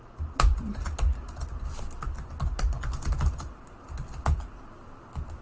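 Computer keyboard being typed on: a run of keystrokes typing a short sentence, starting about half a second in and stopping near the end.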